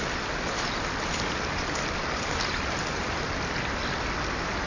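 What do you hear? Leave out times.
Shallow rocky forest stream running over stones.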